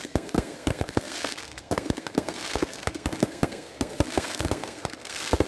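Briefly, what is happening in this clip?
Aerial fireworks going off in rapid succession.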